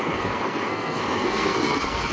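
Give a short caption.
Sea surf breaking on a sandy beach.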